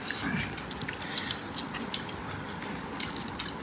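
Eating rice and meat curry by hand: a string of small, soft wet clicks and squelches from fingers working the sticky rice and curry, and from eating it.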